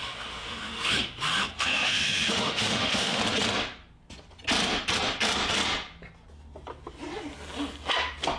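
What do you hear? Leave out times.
Cordless drill run in several short bursts.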